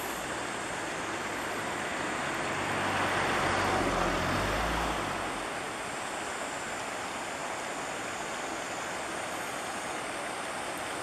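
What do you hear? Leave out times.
Steady rushing of a shallow, stony river.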